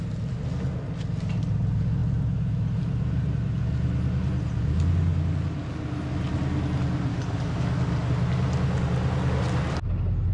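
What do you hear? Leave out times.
Toyota LandCruiser 100 series 4WD driving along, its engine running steadily with a low note that rises and falls as it goes.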